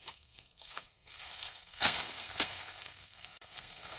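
Dry, dead banana leaves crunching and rustling, with two sharp, loud crunches a little over one and a half seconds in, about half a second apart.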